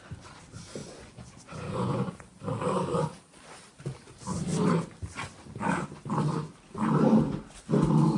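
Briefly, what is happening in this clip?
Golden retriever puppy growling in a string of short bursts while tugging on a rope toy: play growling during a game of tug.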